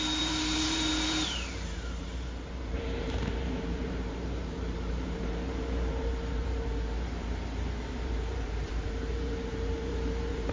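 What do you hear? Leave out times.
Steady low rumble and hum inside an M7 electric railcar, with a few knocks.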